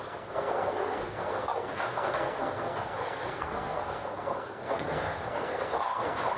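Ten-pin bowling balls rolling down the lanes with a continuous rumble, with pins clattering as they are struck, including a sharp knock about four and a half seconds in.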